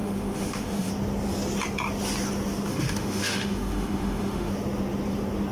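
Steady low electrical hum, with a few faint clicks and taps as the thermocouple probe is handled in a ceramic mug of water.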